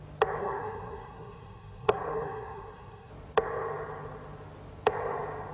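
Slow, evenly spaced percussive strikes, four of them about a second and a half apart, each trailing off in a short ring, over a low steady hum.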